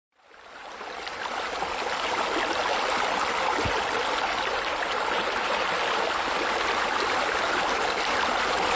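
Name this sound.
water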